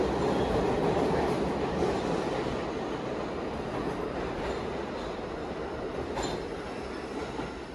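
R46 subway train pulling out of the station, its wheels running over the rails, the sound fading steadily as the train moves away.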